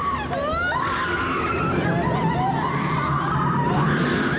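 People screaming in high, wavering shrieks, with some laughter mixed in.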